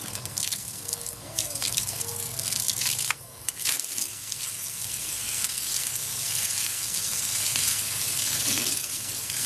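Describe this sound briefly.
Water from a garden hose splashing and running over a package air conditioner's finned coil as cleaner is rinsed off.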